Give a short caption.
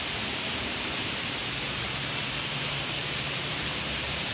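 Heavy rain falling steadily, a loud, even hiss with no breaks.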